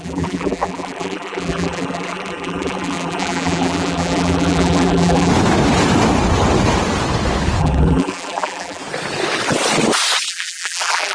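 Surf washing on a beach, swelling to its loudest about halfway through, with wind buffeting the microphone. About eight seconds in the sound changes abruptly to thinner, gusty hiss.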